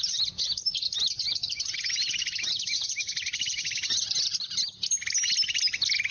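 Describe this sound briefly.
Bird-lure recording of many small songbirds calling at once: dense, high-pitched chirping and twittering that runs on without a break, with a lower repeated call coming in and out in runs.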